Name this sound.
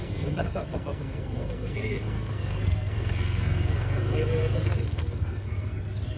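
vehicle engine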